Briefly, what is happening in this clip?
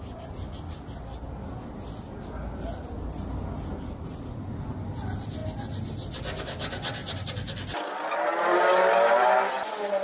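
Colored pencil shading on paper: a steady, soft scratchy rubbing.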